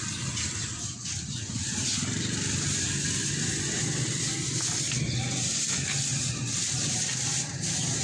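A motor vehicle's engine running steadily: a continuous low rumble with street noise over it.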